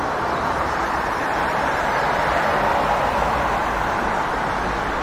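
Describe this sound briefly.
City street traffic ambience.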